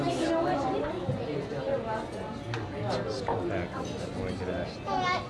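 Indistinct chatter: several voices, adults and children, talking over one another in a busy room, with one sharp click or knock about two-thirds of the way through.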